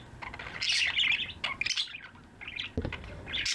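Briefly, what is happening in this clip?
Pet budgerigars chirping and trilling in quick, irregular high-pitched bursts, several birds calling over one another.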